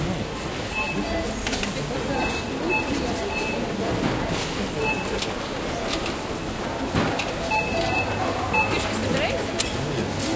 Shopping in the supermarket. The sound of the cashiers beeping.
Recorder: Tascam DR-40
City: Omsk
Recorded at 2014-03-29
supermarket, cashiers-beeping, hum, Shopping, field-recording